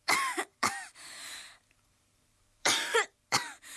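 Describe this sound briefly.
A person coughing over and over in short fits, harsh throaty coughs with pauses between, the coughing of someone with a bad cold. A steady rumbling background noise cuts off abruptly just before the coughing begins.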